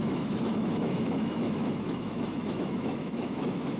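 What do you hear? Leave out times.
Coal hopper wagons rolling past with a regular clickety-clack of wheels over rail joints.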